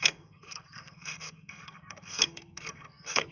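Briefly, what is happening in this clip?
Scattered light metallic clicks, taps and scrapes of pliers and hands working on the fuel pump of a stopped Topland 5 hp engine.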